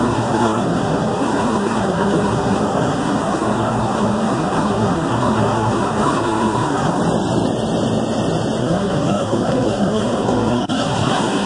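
Carrier rooftop AC unit running in cooling with one condenser fan on and the other cycled off by its fan cycle switch to hold up head pressure in cold weather: a steady fan and compressor hum.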